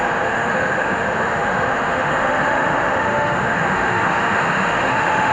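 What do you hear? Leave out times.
Diesel-engine-driven rice huller running steadily while milling paddy.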